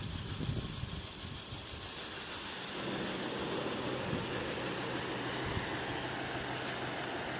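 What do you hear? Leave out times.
DT1000 four-head wood brush sanding machine running.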